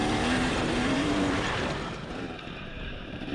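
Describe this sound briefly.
Dirt bike engine being ridden hard on a trail.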